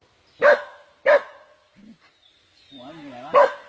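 A dog barks three sharp, loud barks, about half a second in, half a second later and just before the end, in distress while held in the coils of a large snake. A wavering voice is heard just before the last bark.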